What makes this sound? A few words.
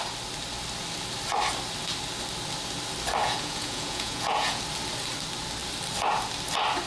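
knife chopping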